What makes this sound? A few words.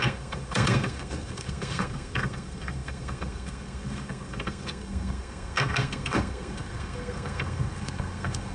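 screwdriver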